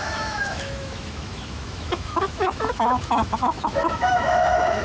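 Rooster crowing: the long held end of one crow in the first second, then a run of short clucking calls, and another long, steady crow starting near the end.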